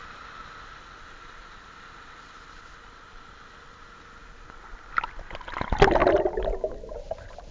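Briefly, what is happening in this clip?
River water splashing and gurgling around a camera dipped in and out of a stony stream.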